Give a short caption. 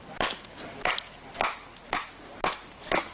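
An axe chopping into a log lying on the ground.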